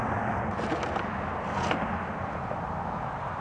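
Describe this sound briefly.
Steady outdoor background noise with a few faint, sharp clicks or taps.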